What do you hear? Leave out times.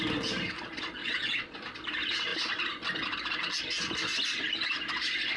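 A flock of budgerigars chattering: many short chirps and squawks overlapping without a break.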